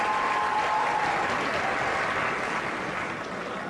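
Studio audience applauding, the applause dying away over the last second or so.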